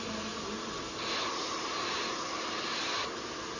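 Hair dryer running, a loud steady blowing with a motor hum underneath, the airflow hissing harder from about one to three seconds in.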